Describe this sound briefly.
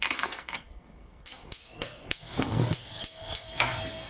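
A plastic dumpling bag crinkling briefly.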